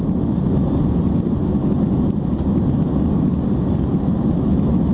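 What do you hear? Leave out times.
Steady, low cabin roar of an Airbus A310-325 airliner in flight: engine and airflow noise heard from a window seat, unchanging throughout.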